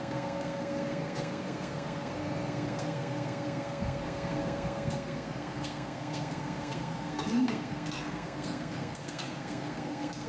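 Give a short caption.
Spoons and forks clicking and scraping on ceramic plates as two people eat, in many short irregular clinks, over a steady hum of several held tones.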